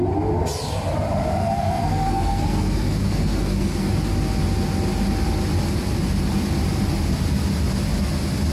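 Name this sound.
blower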